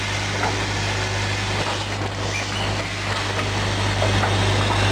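Automatic bag-packing machine for cat litter running: a steady low hum under an even mechanical whirr and hiss, with a few faint clicks.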